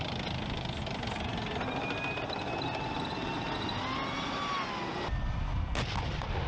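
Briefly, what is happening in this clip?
M1 Abrams tank 120 mm main gun firing.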